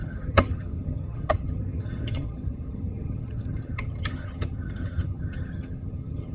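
Small tabletop paper-handling sounds as a cut paper piece is picked up and positioned for gluing: soft rustles and a handful of light clicks and taps, over a low steady hum.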